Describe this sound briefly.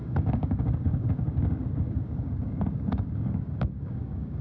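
Aerial fireworks shells bursting in a continuous barrage.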